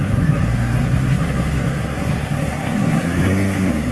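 Off-road 4x4's engine running while the vehicle sits front-first in broken ice and water, straining to push through. The revs climb and fall back in the last couple of seconds.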